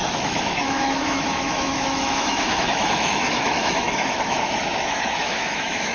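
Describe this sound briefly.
Express passenger train hauled by a WAP-7 electric locomotive running past at speed: a loud, steady rush and rumble of coaches and wheels on the rails.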